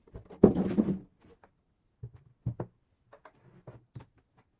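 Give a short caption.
Handling noises from assembling a computer monitor: scattered clicks and knocks of plastic parts and the stand.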